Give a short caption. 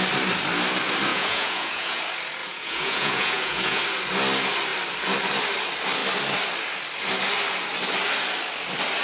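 Corded electric power tool chipping old plaster off a brick wall.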